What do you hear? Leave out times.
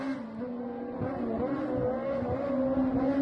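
Toyota Starlet race car's naturally aspirated 16-valve 4A-GE four-cylinder engine at full throttle. The pitch climbs and drops sharply at each gear change, several times over.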